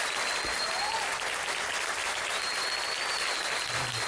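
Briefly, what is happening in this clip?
Crowd applauding steadily, with a few high whistles over the clapping.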